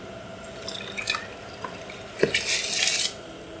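Soaked rice poured from a bowl into a pot of water: a few faint clicks, then a brief soft splash and hiss as the rice slides in, near the end.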